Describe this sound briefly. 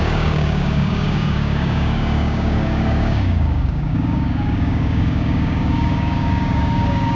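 CFMOTO CFORCE ATV engine running under way.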